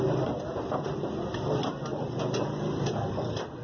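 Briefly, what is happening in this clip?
A heavy meat cleaver chopping through a leg of mutton on a wooden butcher's block.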